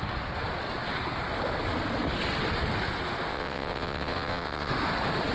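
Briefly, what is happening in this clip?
Rushing whitewater of a river rapid heard from the deck of a kayak, with choppy waves splashing around the bow. Wind buffets the microphone in uneven gusts.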